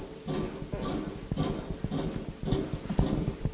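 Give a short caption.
What sounds like a band playing in the background, heard from inside a car.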